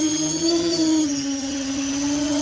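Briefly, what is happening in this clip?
Multirotor drone's electric motors and propellers whirring, heard from the onboard camera, with a high whine from the motors over a steady buzzing tone.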